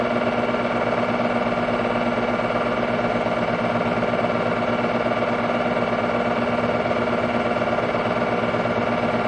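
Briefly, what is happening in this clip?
Technicolor 810 8mm film-loop projector running: a steady mechanical hum and whirr from its motor and film transport.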